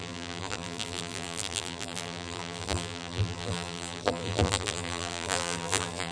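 Cosmetic products and packaging being handled in a cardboard box: a few soft knocks and bumps from about halfway through as items are set down and a carton is lifted out, then light crinkling of cardboard and packaging near the end, over a steady low hum.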